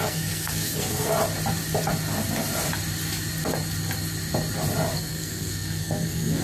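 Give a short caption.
Silicone spatula stirring and scraping a cream sauce in a stainless steel saucepan, making soft irregular scrapes and clicks against the pan, over a steady low hum.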